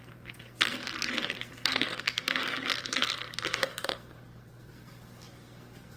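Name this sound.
ice cubes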